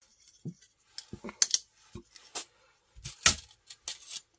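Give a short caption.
A folding knife and a steel tape measure being handled.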